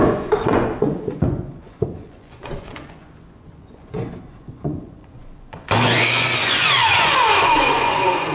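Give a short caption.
2x4 lumber knocking and scraping as boards are handled and lined up against a Hitachi miter saw.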